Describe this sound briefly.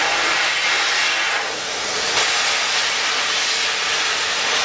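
Sandblaster nozzle blasting abrasive with compressed air onto a Derbi moped frame.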